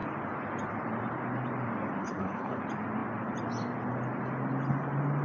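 Outdoor background: a steady hiss with small birds giving short, high chirps about twice a second, and a low hum that grows stronger in the second half.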